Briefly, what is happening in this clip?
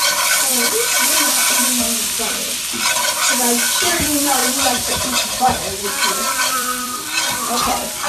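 Butter and vegetables sizzling in a cast iron skillet while being stirred.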